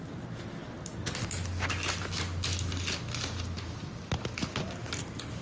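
Small plastic clicks and rustling as hands work a fiber optic fast connector onto a drop cable, with one sharp snap about four seconds in. A low hum runs for about two seconds near the start.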